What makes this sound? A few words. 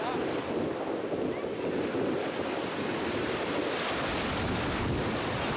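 wind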